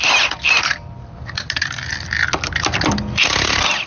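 Cordless impact wrench whirring in two short bursts as it spins 23 mm lug nuts off a wheel, its motor pitch rising and falling each time. Light metallic clinks of the loosened nuts come in between.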